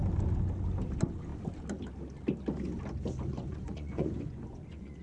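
A small 12 ft V-hull boat under way on choppy water: water lapping and knocking against the hull, over a low steady hum that fades toward the end.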